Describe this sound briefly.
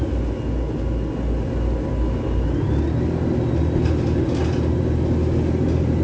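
Double-decker bus heard from inside, its engine running steadily, with three spells where the engine works harder and a high whine rises, holds and falls away, as the bus pulls away and eases off in stop-start running. A few sharp rattles and knocks from the bodywork.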